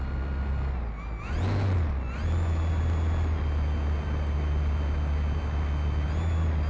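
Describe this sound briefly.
E-flite Turbo Timber Evolution's electric motor and propeller whining close to the microphone, the pitch rising and falling with several short surges.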